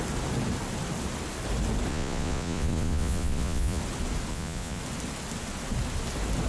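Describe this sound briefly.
Thunderstorm.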